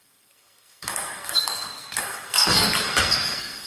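Table tennis ball clicking off bats and the table, starting about a second in: six sharp clicks about half a second apart, some with a short high ring, each trailing off in the hall's echo.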